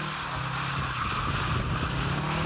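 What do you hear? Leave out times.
Subaru Impreza WRX drift car drifting: the engine revs up and down again and again while the rear tyres squeal and skid on the asphalt.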